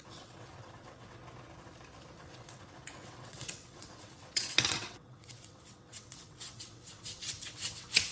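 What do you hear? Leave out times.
Kitchen knife cutting a red bell pepper and an onion on a hard countertop.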